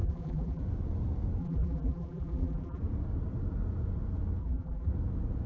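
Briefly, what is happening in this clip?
Car driving at a steady speed: a continuous low rumble of tyre, road and engine noise.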